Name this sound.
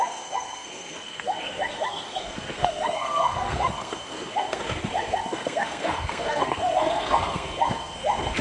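wild animals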